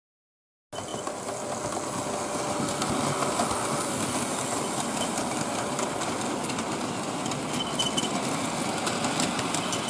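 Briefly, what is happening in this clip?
Model railway goods train running on the layout's track: a steady rumble of wheels on the rails with a faint motor hum and many small rail clicks.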